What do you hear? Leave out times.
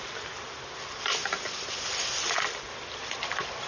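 Fishing reel's clutch ticking in short buzzing spurts and single clicks as a hooked carp takes line on light tackle.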